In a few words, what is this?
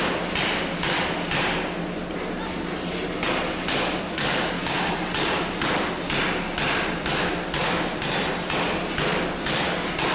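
forging hammer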